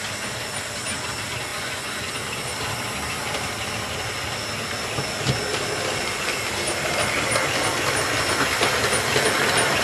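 OO gauge model trains running on the layout's track: a steady mechanical running noise that grows louder over the last few seconds as a second train approaches. A single sharp click sounds about halfway through.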